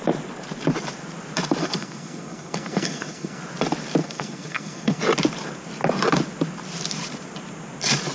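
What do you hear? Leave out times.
Scattered sharp clicks and light snaps, coming irregularly, sometimes two or three close together, with quiet between them.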